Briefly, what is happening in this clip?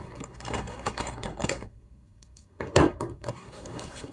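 Hands rubbing together, skin on skin, in stretches of dry rubbing.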